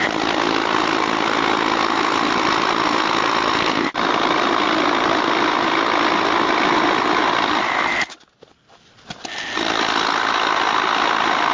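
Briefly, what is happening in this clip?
Milling machine running as it machines a radius onto a solid cast-iron cylinder in steps: long stretches of steady machine noise broken by several short breaks.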